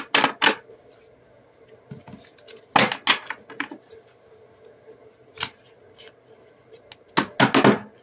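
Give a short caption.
A deck of oracle cards being shuffled by hand: bursts of rapid flicking and clicking as the cards slide and drop between the hands, about eight bursts with short pauses between.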